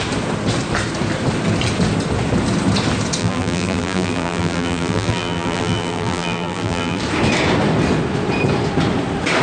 S-Bahnhof mit Baustellenstahltreppe Zoom H4n, ProTools
Eichwalde, Germany